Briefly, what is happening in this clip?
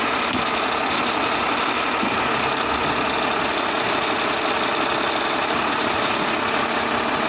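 Mack LR automated side-loading garbage truck running steadily at the curb, its diesel engine and hydraulics working the arm as it lifts, empties and sets down a cart.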